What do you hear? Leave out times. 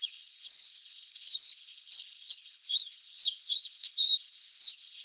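Male chestnut seedeater singing.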